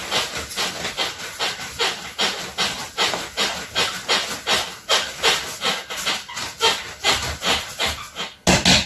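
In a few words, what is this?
dough kneading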